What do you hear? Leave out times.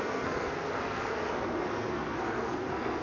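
A small multirotor drone's electric motors and propellers hum as heard from its onboard camera, with a steady rush of wind and prop wash over the microphone.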